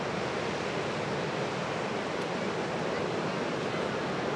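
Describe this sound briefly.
Steady wash of ocean surf breaking on the beach, an even rushing noise without pauses.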